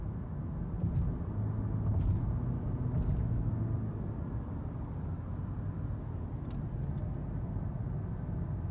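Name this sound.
rumble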